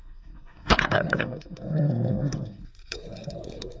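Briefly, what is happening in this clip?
Water sloshing and gurgling around a camera going under the surface during a freedive.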